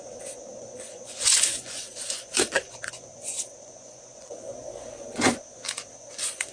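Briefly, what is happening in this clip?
Hands handling pink plastic and silicone toy cases: scattered taps, clicks and rustles.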